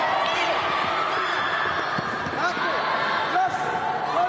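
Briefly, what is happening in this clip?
Girls' high-pitched shouts and calls overlapping in a large indoor sports hall, with the odd thud of the ball being kicked.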